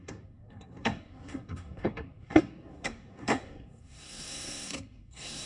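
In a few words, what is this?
drill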